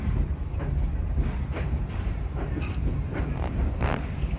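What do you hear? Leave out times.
Small steam-hauled park train heard from an open passenger coach while it rolls along: a steady low rumble with irregular clicks and knocks from the wheels and rattling car.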